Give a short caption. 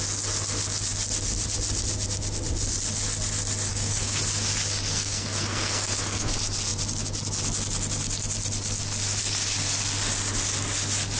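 Fingertips scratching and rubbing through a short beard close to the microphone: a dense, crackling, bristly scratch that swells and fades in waves. A steady low hum sits underneath.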